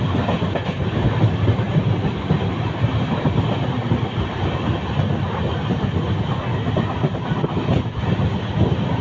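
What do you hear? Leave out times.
A superfast express train running at speed, heard from on board: a steady rumble and clatter of the coach's wheels on the rails.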